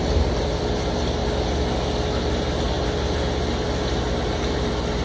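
Aquarium pump running: a steady low hum under an even hiss, with a faint steady tone.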